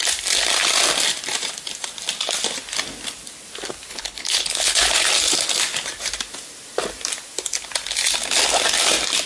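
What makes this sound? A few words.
card pack wrapper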